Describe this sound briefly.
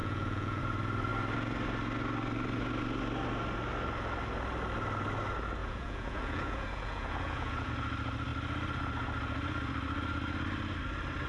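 Triumph Scrambler 1200 XE's parallel-twin engine running under way as the bike is ridden. Its pitch climbs steadily as it accelerates.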